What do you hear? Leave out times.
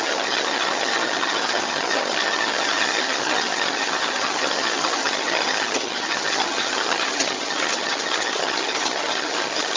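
Steady rushing hiss of the sprinkler jets on a pole-and-line skipjack tuna boat spraying water over the sea beside the hull, the spray used to keep the tuna school feeding at the surface, with scattered faint knocks.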